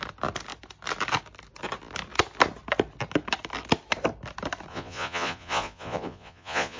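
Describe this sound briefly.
Inflated latex modelling balloons squeaking and rubbing as they are twisted and squeezed by hand: a dense, irregular run of short rubbery squeaks and crinkles.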